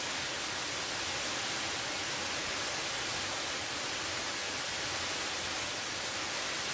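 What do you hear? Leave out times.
Waterfall cascading down a stepped rock face: a steady, bright rushing hiss of falling water with little low rumble, unchanging throughout.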